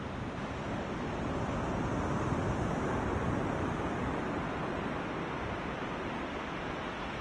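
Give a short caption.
Ocean surf washing in.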